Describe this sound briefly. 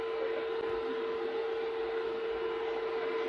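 A steady tone held at one pitch with faint overtones, over low, even background noise.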